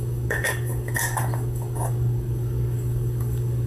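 A few light clicks and taps from small plastic cosmetic packaging being handled, clustered in the first second and a half, over a steady low hum.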